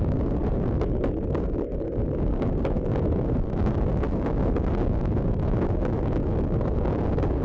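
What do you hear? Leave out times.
Heavy, steady wind buffeting the microphone held out of the window of a train at speed, over the low rumble of the carriages running along the track.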